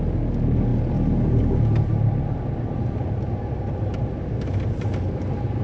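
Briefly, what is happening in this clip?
Engine and road noise of a car driving slowly in town, heard from inside the car.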